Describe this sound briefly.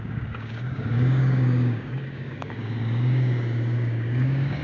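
Jeep Grand Cherokee engine revving up and down as it drives off-road over dirt and loose gravel, with tyre noise.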